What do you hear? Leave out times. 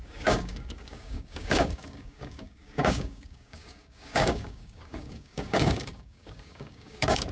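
Bamboo being chopped and split with a blade.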